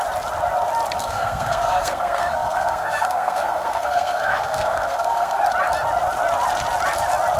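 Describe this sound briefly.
A steady chorus of many overlapping snow goose calls, high-pitched honks that never break off.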